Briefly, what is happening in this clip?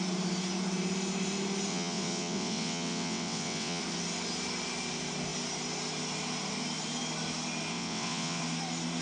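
Several F/A-18 Hornets' General Electric jet engines running on the ramp for pre-flight checks: a loud, steady jet roar and hiss.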